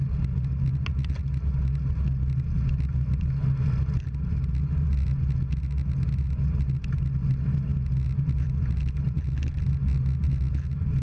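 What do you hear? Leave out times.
Steady low rumble of wind and road noise from a camera travelling along the road, with a few faint clicks.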